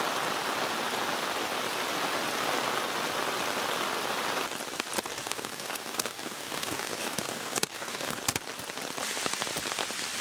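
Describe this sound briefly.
Steady monsoon rain falling, a dense patter of many drops.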